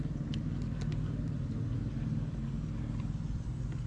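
A steady, low engine drone with an even, rapid pulse, like a motor idling close by, with a few light clinks of a spoon against a plate.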